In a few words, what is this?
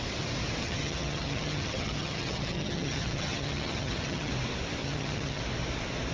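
wind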